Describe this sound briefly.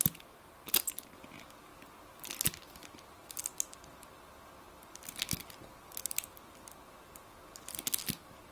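Plastic squeeze bottle of liquid glue being handled.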